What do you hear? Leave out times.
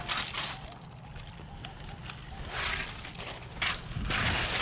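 Long-handled perforated steel sand scoop digging into pebbly lakeshore gravel: stones crunching and scraping against the metal in several short bursts.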